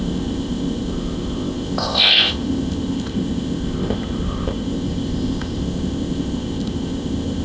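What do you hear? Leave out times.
A metal spoon working thick melted chocolate out of a glass bowl into a silicone mould, over a steady low hum.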